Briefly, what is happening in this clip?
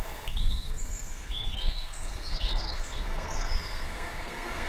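TransPennine Express Class 68 diesel-electric locomotive and its Mark 5A coaches passing.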